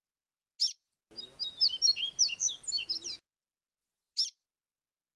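Papa-capim (yellow-bellied seedeater) singing a quick two-second phrase of varied, high fluty notes in the 'grego flautado' style, with a single sharp chirp just before it and another a second after it.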